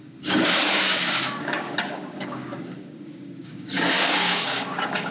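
Supercharged Ford 5.0 V8 in an F-150 idling, then revved hard twice through open header exhaust cutouts, about three and a half seconds apart. Each rev drops back with a few sharp pops.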